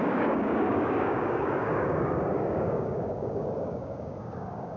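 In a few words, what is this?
jet aircraft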